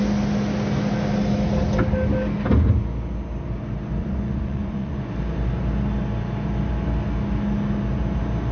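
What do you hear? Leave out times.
Inside an MTR M-Train carriage at a station.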